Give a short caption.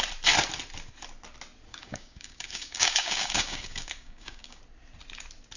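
Trading card pack wrappers being torn open and crinkled in the hands, with cards handled between packs.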